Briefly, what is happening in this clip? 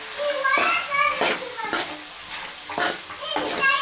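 Metal spoon scraping and knocking against a frying pan as mutton and egg fry is stirred, over a sizzle.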